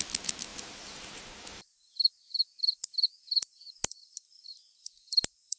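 Scratchy clicking over a faint hiss, then, about one and a half seconds in, an abrupt change to cricket chirping: short, high-pitched chirps about three times a second, with sharp clicks among them.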